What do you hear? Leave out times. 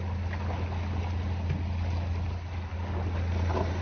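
Steady low hum, with small waves lapping at a rocky shore and wind on the microphone.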